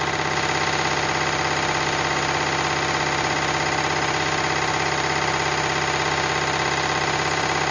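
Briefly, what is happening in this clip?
Candy front-loading washing machine running steadily on its drain-and-spin cycle: a constant motor hum with a steady whine above it, holding the same speed and level throughout.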